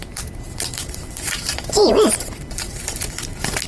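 Folded paper wrapping being unfolded and torn open by hand, with sharp crinkles and crackles throughout. A brief vocal sound about two seconds in.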